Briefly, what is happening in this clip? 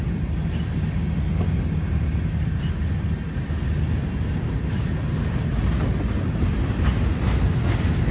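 Freight cars of a passing manifest train, tank cars and covered hoppers, rolling through a grade crossing.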